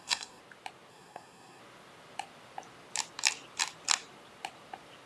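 Computer mouse clicking: about a dozen faint, irregular clicks as lines are erased one by one.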